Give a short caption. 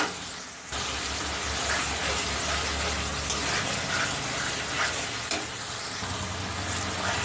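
Masala paste sizzling in oil in a kadai while a metal spatula stirs and scrapes it, with a few sharp clicks of the spatula against the pan.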